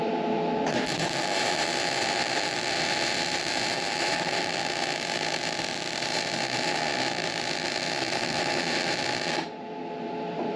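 MIG welding arc from a Kemppi MinarcMig Evo 170 welder, plug-welding a new frame head onto a VW Beetle chassis. It runs as one steady hiss for about nine seconds, starting half a second in and stopping abruptly near the end. A low steady hum runs underneath throughout.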